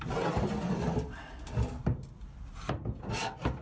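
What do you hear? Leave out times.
A Citroën 2CV gearbox's metal casing scraping and rubbing on the workbench as it is turned over by hand, with a few knocks as it is set down.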